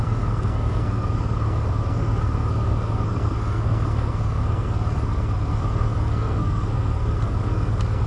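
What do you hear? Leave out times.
Off-road vehicle engine and drivetrain running steadily on a snowy trail, with a strong low drone and a constant high whine that swells slightly a few times.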